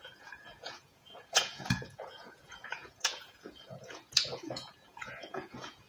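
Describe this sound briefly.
Eating at a table: a knife and fork clicking and scraping on a plate, with chewing and mouth noises, as a string of short irregular clicks.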